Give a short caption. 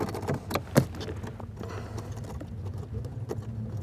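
10 mm socket ratchet clicking in quick runs as a bolt behind the centre console is undone, with light metallic clinks, over a low steady hum.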